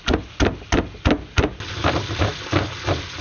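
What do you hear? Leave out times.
Wooden pestle pounding in a clay mortar, crushing raw tamarind and red chilies for a dipping sauce.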